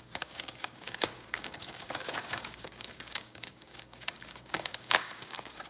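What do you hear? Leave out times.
Holographic foil pinwheel petals crinkling as they are handled and worked over the pinwheel's plastic hexagonal hub, in irregular crackles with a few sharper clicks.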